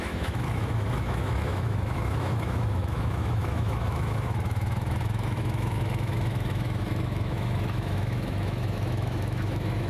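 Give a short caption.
Motorcycle engine pulling away.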